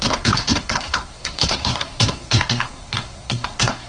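Typing on a computer keyboard: quick runs of keystroke clicks, thick at first, then sparser, with a loud flurry of keys near the end.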